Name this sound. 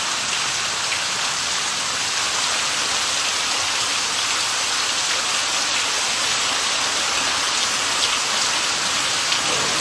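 rain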